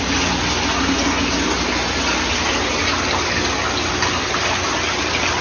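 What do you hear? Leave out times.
Steady rush and splash of water from running aquarium filters and pumps, with a low steady hum underneath.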